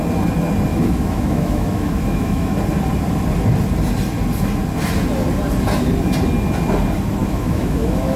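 Steady low rumble of busy fast-food restaurant background noise with faint voices in the distance, and a few light clicks and rustles of food packaging and a paper drink cup being handled about halfway through.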